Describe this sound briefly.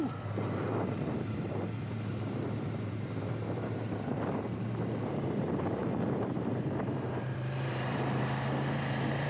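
Ducati Scrambler motorcycle engine running steadily at riding speed, with road and wind noise, as heard from the moving bike.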